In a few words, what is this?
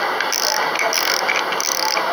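fishing reel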